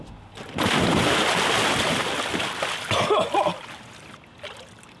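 A person dropping into a tarp-lined pickup truck bed full of ice water: a big splash about a second in, then water sloshing and settling for a couple of seconds. A few short vocal cries follow about three seconds in.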